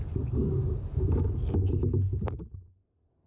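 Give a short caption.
A small paddled boat at work: knocks and handling noise against the hull, with wind rumbling on the microphone.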